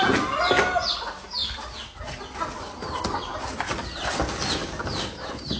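Chickens clucking, loudest in the first second, over a run of high, falling peeps from chicks repeating about twice a second.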